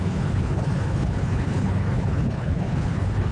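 Wind buffeting the microphone in a steady low rumble, over the wash of the sea.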